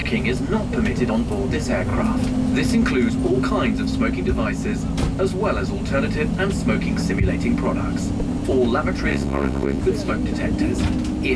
Soundscapes > Indoors
Airplane security announcement right before taking off Swiss airline Recorded with Tascam Portacapture X6
plane, aircraft, runway, field-recording, Announcement, takeoff, airplane, take-off